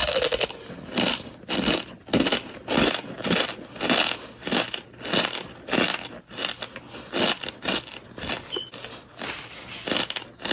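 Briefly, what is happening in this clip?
Crunchy chewing of chalky chunks of Japanese kudzu starch.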